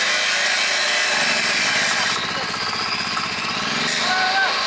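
An angle grinder running with a steady, dense noise that thins about two seconds in, and a man calling out near the end to have the grinder switched off.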